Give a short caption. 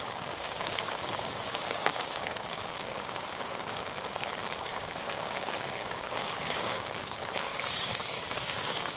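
Mutton curry with sorrel leaves bubbling and sizzling in an iron wok over a wood fire.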